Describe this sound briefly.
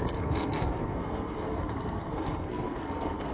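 Bicycle riding noise picked up by a handlebar-mounted camera: a steady rumble of tyres on the road and wind on the microphone.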